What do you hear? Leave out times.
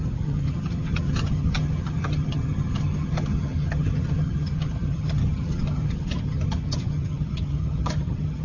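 Car heard from inside its cabin.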